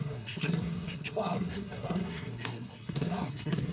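An engine idling steadily with an even low pulse, under a few short bursts of voices.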